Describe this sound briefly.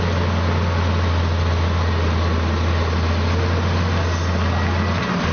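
Heavy diesel engine running steadily.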